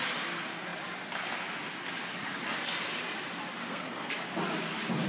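Ice hockey play in an echoing rink: skate blades scraping the ice and sticks and puck knocking, with several sharp knocks in among the scraping.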